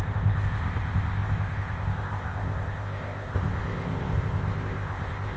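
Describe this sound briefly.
Road traffic.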